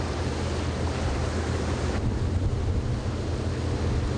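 Wind buffeting the microphone over the steady rush of sea water from a boat under way, a low rumble under a wash of hiss.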